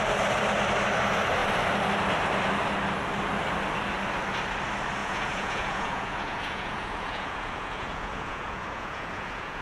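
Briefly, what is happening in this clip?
Jet noise from a Boeing 787-9's two GEnx-1B turbofans on final approach.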